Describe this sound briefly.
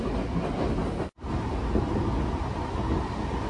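Electric commuter train running, heard from inside the passenger car: a steady rumble with the clickety-clack of wheels over rail joints.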